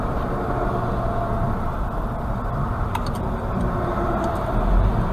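Car engine and road noise heard from inside the cabin, a steady hum while driving slowly, with a faint click about two and a half seconds in.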